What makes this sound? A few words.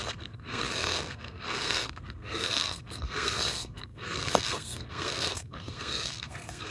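cornstarch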